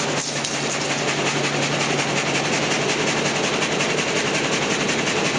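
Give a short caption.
Drozdowski WRP-58 vertical frame gang saw running and sawing a thick block of timber into boards.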